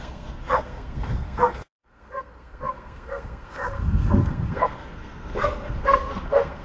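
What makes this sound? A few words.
dog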